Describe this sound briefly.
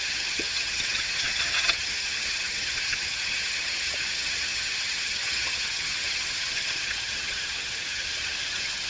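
Steady rush of a waterfall pouring into a rocky pool.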